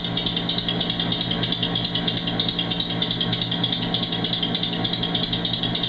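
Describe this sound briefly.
Home-built three-cylinder compressed-air engine running steadily on air, vibrating somewhat, its note shifting slightly a few times.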